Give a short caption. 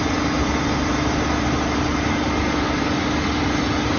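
Smith H200 centerless grinding machine and its long-bar feeder running steadily: an even machine noise with a steady hum and a fainter, higher whine.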